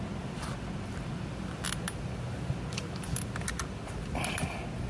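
Scattered sharp clicks and ticks of fishing tackle being handled, irregular and a few at a time, over a low steady rumble.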